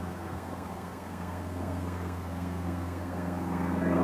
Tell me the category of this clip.
Soundscapes > Other